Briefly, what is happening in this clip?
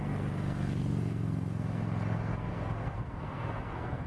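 Airbus A330-200 jet engines on final approach, passing low overhead: a steady, loud roar with whining tones that slide down in pitch as it goes by.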